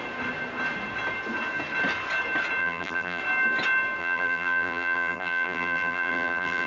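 Vintage passenger cars of a passing train rolling by, with the wheels clicking a few times over rail joints about one and a half to three and a half seconds in. Steady high-pitched ringing tones run throughout.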